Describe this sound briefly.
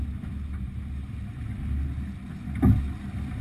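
Wind rumbling on the microphone and water rushing along the hull of a Beneteau sailing yacht under sail.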